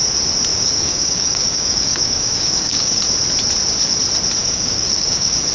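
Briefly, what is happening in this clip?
Steady insect chorus: a continuous high shrill at one pitch, with a few short ticks.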